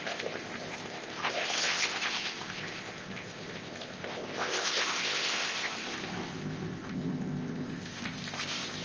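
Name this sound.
water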